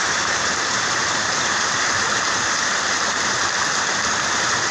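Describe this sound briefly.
Steady rushing of fast-flowing canal water, an even, unbroken hiss.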